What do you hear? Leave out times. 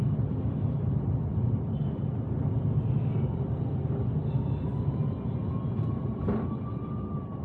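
Steady road and engine noise of a car driving through the city.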